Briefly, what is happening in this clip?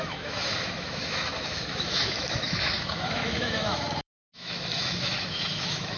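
Outdoor field-recording ambience: steady background noise with faint voices of people nearby.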